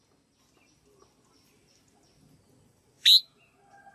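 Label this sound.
bulbul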